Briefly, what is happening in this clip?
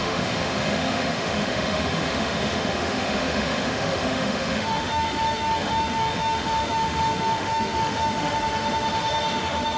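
Loud, steady machinery noise inside a C-17's cargo hold, with metal clanks of tank tie-down chains being handled in the first part.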